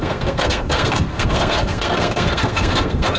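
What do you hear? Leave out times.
Mountain bikes and their rack rattling and clattering steadily as the vehicle carrying them jolts over a rough sandy dirt road, with the vehicle's running and road noise underneath.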